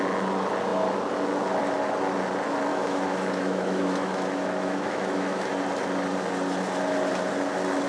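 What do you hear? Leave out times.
Gas lawn mower engine running steadily at a constant speed while cutting grass.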